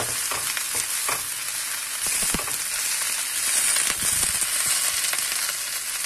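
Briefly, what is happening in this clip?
Chopped spinach with onion and garlic sizzling in hot oil in a frying pan, a steady hiss, while a wooden spatula stirs it, scraping and knocking against the pan now and then.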